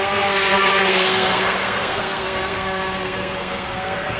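Proboat StealthWake deep-V RC boat's brushed electric motor whining at speed on a 2S LiPo, with a hiss of spray from the hull. It swells as the boat passes, loudest about a second in, then eases off.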